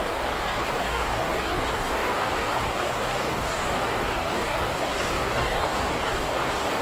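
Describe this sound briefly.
River water flowing.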